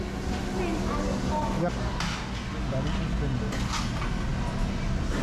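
Busy fast-food counter: muffled background voices over a steady low hum and rumble, with a few sharp clicks.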